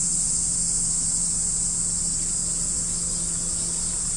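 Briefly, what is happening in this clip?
Steady, high-pitched chorus of insects outside.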